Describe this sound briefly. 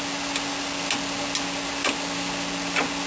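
Antique weight-driven clock movement ticking with sharp, regular clicks of its escapement. Late on, the clicking turns faster and more irregular as the iron gear train is turned by hand to wind the weight back up.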